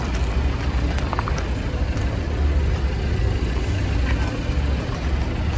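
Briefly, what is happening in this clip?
Outdoor background noise: a steady low rumble with a few faint scattered ticks.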